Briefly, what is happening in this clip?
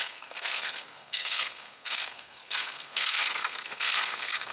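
A rake dragged through dry, spiky chestnut burrs, loose chestnuts and fallen leaves, making scraping, rattling strokes.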